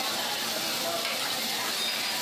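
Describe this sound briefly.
Chicken and steak sizzling on a flat steel teppanyaki griddle, with metal spatulas scraping and clicking against the plate.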